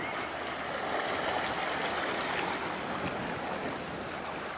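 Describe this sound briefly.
Small waves washing on the shore: a steady rushing wash that swells and eases.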